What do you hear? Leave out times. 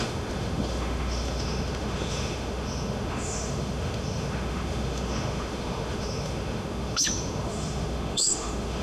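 Birds chirping faintly over steady background hiss.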